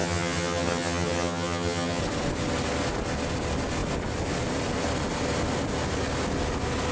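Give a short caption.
Massey Ferguson 86-series tractor engine running steadily under load while pulling a plough through the soil, a constant drone with a steady whine held throughout.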